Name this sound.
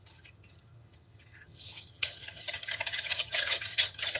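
paper sachet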